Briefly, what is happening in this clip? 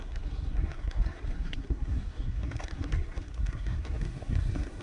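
Mountain bike riding down a dirt singletrack: a continuous rumble from the tyres on the trail, with frequent clicks and knocks as the bike rattles over bumps and roots.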